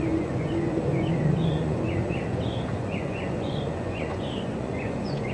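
A small bird chirping steadily, short notes about three a second, over a constant low hum and outdoor background noise.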